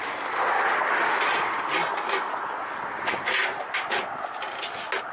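Steel ridge cap being slid along the roof ridge, a steady scraping of sheet metal for a couple of seconds. A few short knocks and taps of the metal follow as it is pressed into place.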